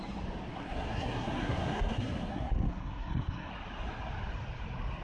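Steady road traffic noise from a busy road close by, with a few low thuds on the microphone between about one and a half and three seconds in.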